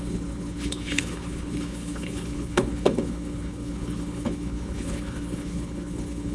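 Carving knife taking small stop cuts and chips in a basswood figure: a few short, faint clicks and scrapes spaced irregularly, over a steady low electrical hum.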